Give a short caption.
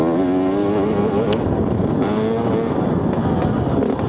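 Enduro dirt bike engine, heard from on the bike, revving up and down continuously as it rides a rough forest trail.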